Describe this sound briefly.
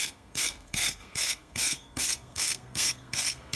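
Hammer blows on a small forged steel can opener resting on an anvil.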